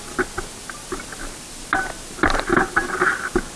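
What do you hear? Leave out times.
Handling noise from the plastic body of a toy RC car with a camera mounted on it.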